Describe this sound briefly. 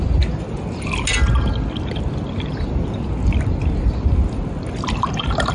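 A red berry drink poured from a glass pitcher into drinking glasses, splashing as the glasses fill.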